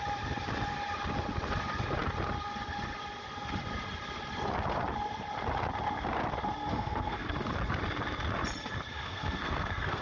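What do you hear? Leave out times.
MEMU electric train running along the track, heard from inside a coach at an open door.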